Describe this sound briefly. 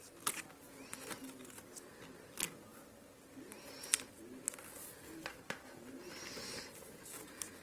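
Pages of a spiral-bound desk calendar being flipped over one at a time by hand.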